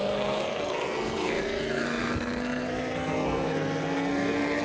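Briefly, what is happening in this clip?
Car engines running on the move, heard from inside a car, as a Ford Mustang GT drives alongside.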